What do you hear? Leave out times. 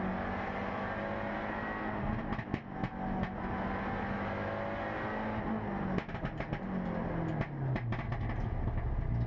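Lancia Delta rally car's turbocharged engine at full race pace, heard from inside the cabin. Revs climb and fall with repeated gear changes.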